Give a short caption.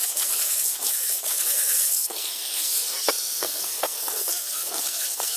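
Angle grinder with a core bit boring into a concrete and brick floor: a steady high-pitched grinding hiss with many small clicks of grit, and a few whining tones that slide up or down in pitch as the bit is loaded.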